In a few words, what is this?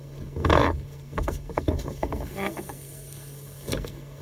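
window latch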